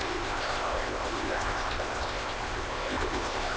Soundscapes > Nature
A recording of water from a small stream passing through a trash screen.
ambience, field, flowing, Re, recording